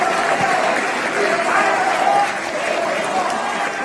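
An audience applauding steadily, with voices calling out over the clapping.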